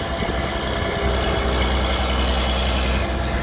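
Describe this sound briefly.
Logging truck's diesel engine running steadily to power the hydraulics of its truck-mounted log loader while birch logs are picked off the trailer.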